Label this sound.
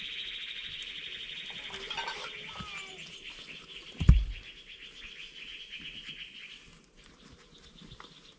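animal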